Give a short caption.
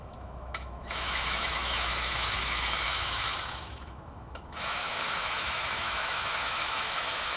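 Cordless electric ratchet running in the 6 mm Allen-head bolts that hold the oil pump: one short burst.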